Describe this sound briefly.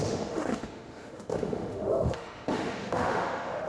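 Skateboard riding on wooden ramps.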